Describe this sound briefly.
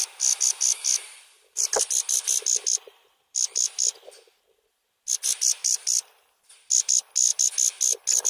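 Nestlings' begging calls: rapid series of high, thin chirps in bursts of several notes each, broken by short pauses.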